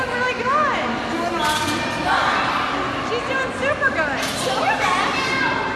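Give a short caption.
Indistinct voices talking in a large, echoing indoor hall.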